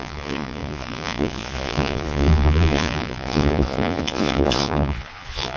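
Wind buffeting the microphone over water rushing and splashing along the hull of a small sailboat under way, rising and falling in gusts, loudest about halfway through and briefly easing near the end.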